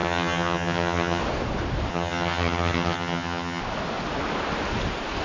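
Ocean surf washing on coastal rocks, with wind buffeting the microphone: a steady rush of noise with a low rumble.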